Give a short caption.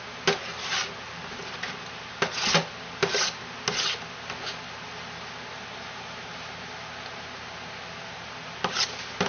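Spoon scooping thick rebatched soap paste from a crock pot, knocking and scraping against the pot and mold in scattered clusters of short clicks, over a steady background hiss.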